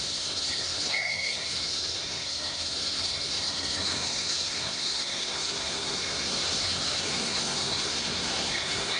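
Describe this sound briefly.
Toilet-paper and kitchen-towel converting machinery running.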